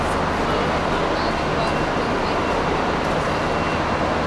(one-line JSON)
{"title": "Porto, São Bento Train Station, main hall - diffusion", "date": "2013-10-02 13:26:00", "description": "moving from the main hall towards the platforms. the place is packed with locals and tourists. all sounds heavily reverberated over high ceilings. diffused tails. going among the trains.", "latitude": "41.15", "longitude": "-8.61", "altitude": "64", "timezone": "Europe/Lisbon"}